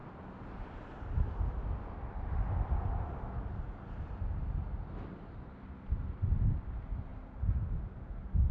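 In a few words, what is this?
vehicle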